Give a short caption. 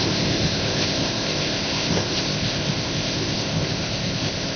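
A kitchen knife cutting a cabbage on a wooden chopping board.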